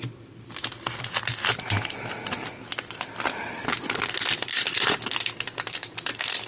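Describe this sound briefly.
Foil wrapper of a trading-card booster pack crinkling as it is torn open and handled.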